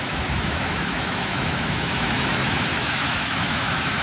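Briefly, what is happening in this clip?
Heavy wind-driven rain pouring steadily onto a tiled terrace and a waterlogged yard: a dense, even hiss of a tropical downpour.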